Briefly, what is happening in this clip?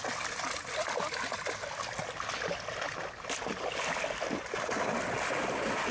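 Golden retriever splashing through shallow lake water.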